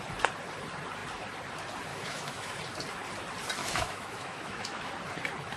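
Footsteps crunching and rustling through dry leaf litter on a forest slope, with a few sharp crackles about half a second in and around four seconds, over a steady background hiss.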